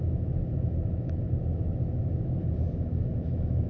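Car road noise heard from inside the cabin while driving: a steady low rumble of engine and tyres.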